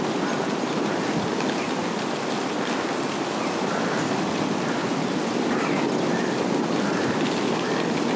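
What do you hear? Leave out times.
Steady rushing outdoor background noise with a few faint, short high chirps scattered through it.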